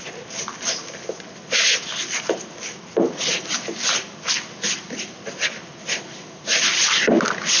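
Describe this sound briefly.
Hands rubbing crumble mixture in a mixing bowl, soft scattered rustles and clicks.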